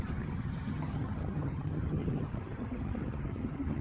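Low, steady wind rumble on a handheld phone microphone, with a single thump about two seconds in.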